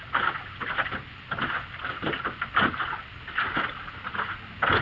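Water lapping and slapping against the hull of a small aluminum boat under way, in irregular splashes about every half second.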